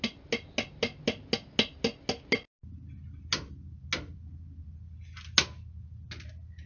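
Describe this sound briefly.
Hand tools working on a Land Rover Defender's track rod end: two single knocks.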